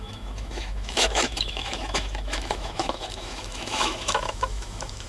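Hands opening a small cardboard box of telescope accessories and pulling at its packaging: light crinkling and a few scattered clicks and taps, the sharpest a little over a second in.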